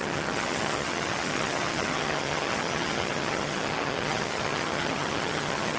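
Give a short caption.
Mountain stream cascading over rocks, a steady rush of water.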